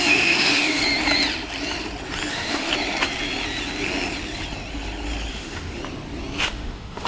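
Electric motor and gear drive of a Tamiya DF-03Ra 4WD radio-controlled car, whining up and down in pitch with the throttle, loudest at first and then fainter as the car pulls away. A couple of sharp clicks come near the end.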